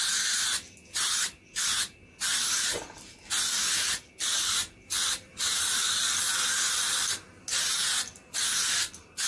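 Aerosol can of Dupli-Color automotive spray paint hissing in a series of short bursts with brief pauses between, a longer spray at the start and another in the middle.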